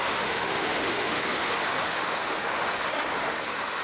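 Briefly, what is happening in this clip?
Racing kart running on track, its engine note rising and falling a few times under a steady loud rushing noise.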